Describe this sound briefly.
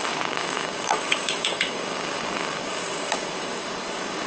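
A few short, sharp clicks over faint room tone.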